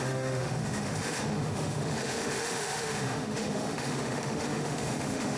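Drag-race car engines idling at the starting line, a steady low drone. A rushing hiss rises and falls around one and a half to three and a half seconds in.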